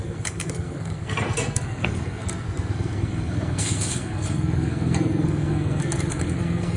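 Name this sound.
skewers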